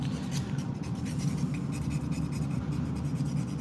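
Soft foam buffer block rubbed in small strokes along the free edge of a fingernail to smooth it after filing, giving a light scratchy rasp over a steady low hum.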